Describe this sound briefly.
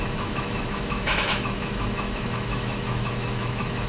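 A steady low hum made of several even tones at a constant level.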